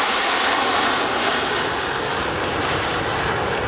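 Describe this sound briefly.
Formation of Aermacchi MB-339 jets passing low overhead, their turbojet engines a loud, steady roar.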